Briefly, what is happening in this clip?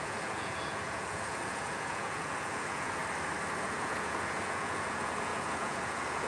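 Steady distant road traffic noise from the town below, an even hum and hiss without changes.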